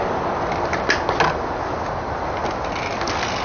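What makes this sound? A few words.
bicycle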